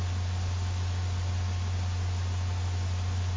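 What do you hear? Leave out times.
Steady low electrical hum with a hiss of background noise, unchanging throughout: mains hum in the recording setup, with no other sound.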